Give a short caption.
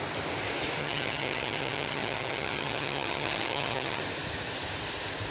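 A waterfall pouring into a pool: a steady, even rush of falling water.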